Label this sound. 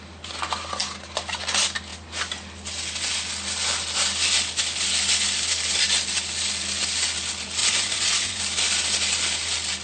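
paper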